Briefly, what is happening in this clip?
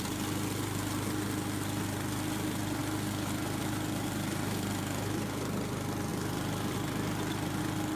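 Honda walk-behind lawn mower engine running steadily at constant speed while the mower cuts through a layer of fallen leaves on the grass.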